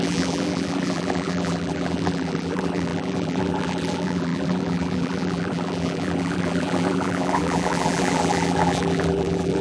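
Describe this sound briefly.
Steady engine and traffic noise from motor vehicles, a continuous low running hum that wavers slightly in pitch.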